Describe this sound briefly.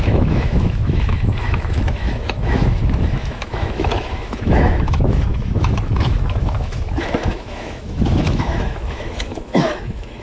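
Mountain bike rattling and knocking as it rides fast over a rough dirt trail, with many irregular clacks over a steady low rumble.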